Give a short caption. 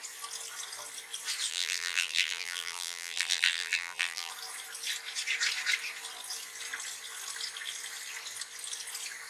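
Wet-and-dry 220-grit sandpaper scrubbing back and forth against a stone dental model under a running tap, with the tap water splashing steadily.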